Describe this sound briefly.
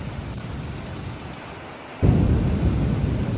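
Steady heavy rain.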